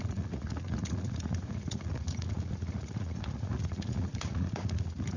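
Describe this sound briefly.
Wood fire burning in a fireplace: a steady low rumble of flames with scattered sharp crackles and pops from the burning wood.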